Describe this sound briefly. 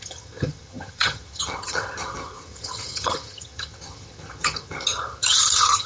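Close-up chewing and crunching of sour plums: irregular bites and chews.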